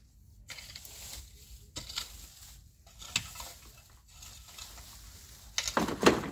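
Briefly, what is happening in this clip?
A hand hoe chopping and scraping into dry soil and dead plant litter: a run of irregular strikes and rustling scrapes.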